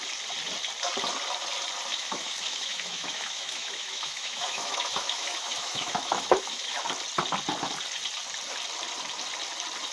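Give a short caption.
Sea bass pieces deep-frying in hot oil in a wok, a steady sizzle.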